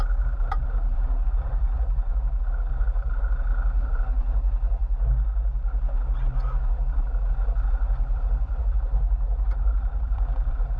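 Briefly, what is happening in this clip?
Sport-fishing boat's engines running with a steady low drone.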